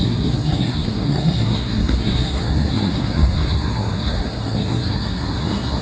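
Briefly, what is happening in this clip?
Insects, such as crickets, chirping in a faint, high, pulsing trill over a low, steady rumble of wind and the distant thunderstorm.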